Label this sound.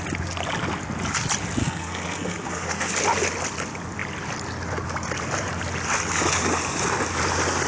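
dog splashing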